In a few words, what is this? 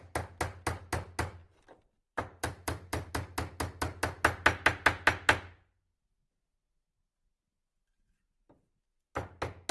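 hammering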